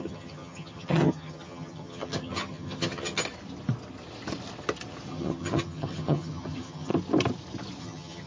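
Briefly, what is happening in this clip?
Engine coolant draining from the disconnected lower radiator hose at the thermostat housing, a faint steady trickle, under scattered clicks, knocks and rattles of a screwdriver and plastic intake-duct parts being taken off.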